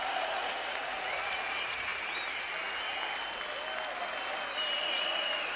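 Concert audience applauding, with some whistling over the clapping.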